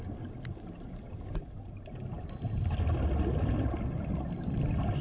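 Muffled underwater water noise picked up by a camera in a waterproof housing: a low rumble and gurgle of moving water, growing louder about halfway through, with a brief hiss near the end.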